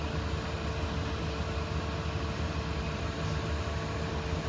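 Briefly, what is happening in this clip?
Steady low rumble of a Boeing 777-300 jet airliner's engines as it flies high overhead.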